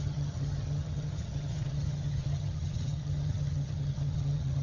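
Suzuki Carry 1000's four-cylinder engine running steadily in second gear as the van climbs, a low even drone heard from inside the cab along with road noise.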